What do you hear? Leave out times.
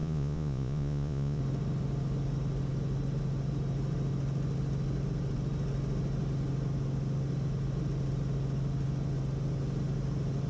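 Helicopter in flight heard from inside the cabin: a loud, steady engine and rotor hum with a strong low drone that does not change.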